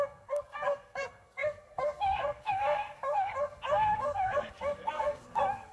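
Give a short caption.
Beagles baying on a rabbit's scent line.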